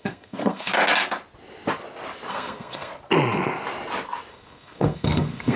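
Heavy 5-inch milling machine vise being lifted off its swivel base: a series of metal clunks, scrapes and clinks, the sharpest about three seconds in and more near the end.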